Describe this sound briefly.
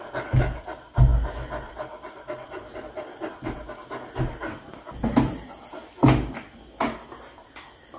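A dog panting while it jumps up at a kitchen counter, with irregular low thumps and clicks from its paws against the cabinet and stone countertop.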